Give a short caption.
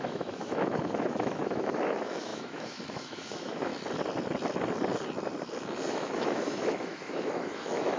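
Paramotor engine and propeller running.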